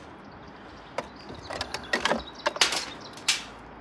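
Small metal pieces, old bullets among them, clicking and scraping against a magnet-fishing magnet as they are picked off it. There are a few scattered clicks, then a quick run of clicks and scrapes about halfway through, and one more sharp click near the end.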